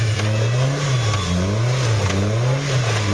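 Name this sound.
engine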